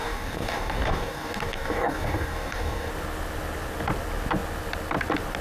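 A string of short, sharp clicks and taps at irregular intervals, about a dozen of them, over a steady low hum.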